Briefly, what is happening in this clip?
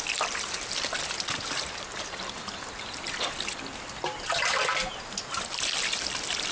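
Water poured from a bowl over a pile of frogs on a rock, splashing and trickling off in a string of separate pours as the frogs are rinsed and rubbed by hand.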